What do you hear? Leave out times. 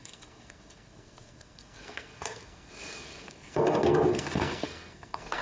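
Handling noise: small plastic clicks as an action camera's clear housing and its mount are fitted together.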